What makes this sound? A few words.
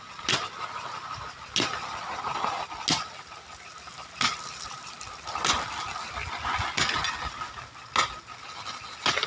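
hoe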